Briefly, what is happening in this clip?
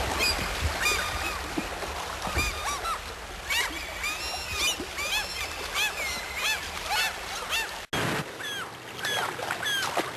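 A flock of gulls calling: many short, arching cries overlapping one another.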